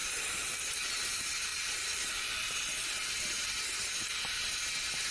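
A forest insect chorus, a steady high-pitched shrill drone, with a couple of faint clicks near the start.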